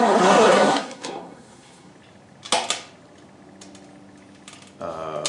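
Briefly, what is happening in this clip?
Steel-shelled propane forge being tipped onto its side and shifted on a steel workbench.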